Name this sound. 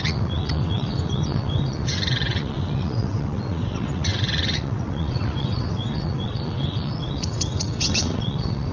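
birds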